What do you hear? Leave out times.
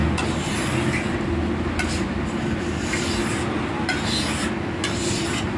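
Kitchen knife being sharpened on a flat whetstone.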